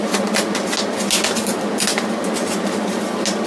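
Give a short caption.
Small paper parts envelopes handled and opened by hand: irregular paper crinkling and rustling with scattered sharp clicks.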